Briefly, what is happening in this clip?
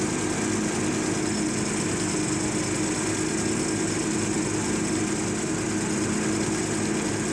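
Amphibious vehicle's engine running steadily while it cruises afloat.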